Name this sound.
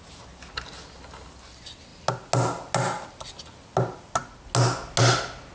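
power tool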